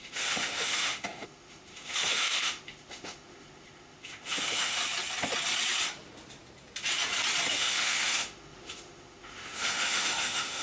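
Roman blind being handled at its top rail: five bursts of scratchy noise, each a second or so long, with short pauses between.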